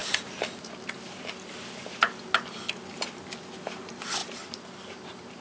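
Chef's knife slicing apple on a wooden cutting board: faint, irregular clicks and taps as the blade cuts through and meets the board, a couple of louder knocks a little past one and a half seconds in.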